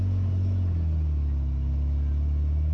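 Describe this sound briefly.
Rock-crawling Jeep's engine revving and held under load as it climbs a steep rock ledge.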